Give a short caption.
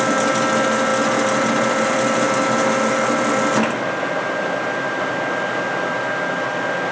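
A Peerless tilting-head vertical band saw runs with no workpiece, its drive motor and blade giving a steady hum and whine.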